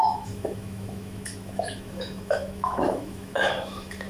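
A man burping after drinking water: one loud burp just after the start, then several softer burps.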